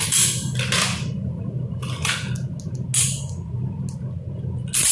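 Semi-automatic pistol being loaded at the make-ready command: about five sharp metallic clacks of magazine and slide, the loudest near the end.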